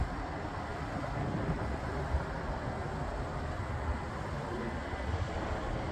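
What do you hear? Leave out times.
Wind buffets the microphone in irregular gusts over a steady, distant rumble from a business jet rolling out along the runway just after touchdown.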